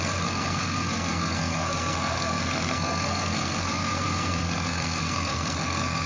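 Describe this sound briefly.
Tractor diesel engine driving a wheat thresher, both running steadily under load as straw is fed into the drum. A low engine drone runs under a steady high whine.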